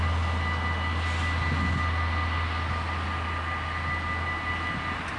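Dutch level-crossing warning bells ringing steadily while the half-barrier arms rise, stopping about four and a half seconds in. A low steady rumble runs under them and breaks off at about the same time.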